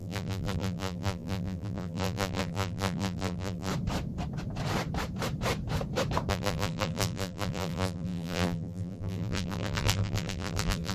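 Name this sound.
card scraping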